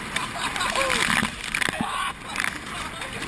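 Oar blades splashing and slapping through choppy water alongside a rowing boat, with two sharp hits about one and a half seconds in.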